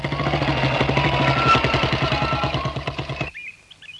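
Motorcycle engine running with an even, rapid beat as the bike rides in, then switched off about three and a half seconds in.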